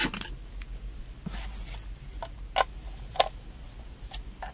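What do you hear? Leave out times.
Clicks, taps and scratching of hands opening the case of a UNI-T UT123D multimeter.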